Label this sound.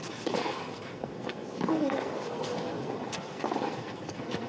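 tennis rally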